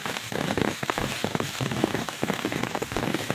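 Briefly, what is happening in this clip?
Steady rain falling on leaves and floodwater, a dense patter of drops.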